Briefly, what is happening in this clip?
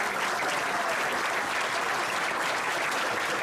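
A large crowd applauding steadily in a standing ovation: dense, continuous clapping.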